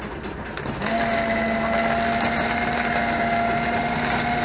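Small electric paper shredder starting up about a second in and running with a steady hum as it cuts up a sheet of paper.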